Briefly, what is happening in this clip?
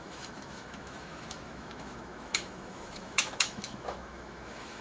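Irregular light clicks and taps, a few at a time in small clusters, from hands working loose the display cable and parts of a Dell Inspiron 6400 laptop's plastic and metal chassis.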